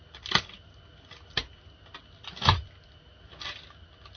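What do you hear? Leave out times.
Utility knife slicing through taped packing wrap, a string of irregular sharp snicks and crackles, a handful of them louder.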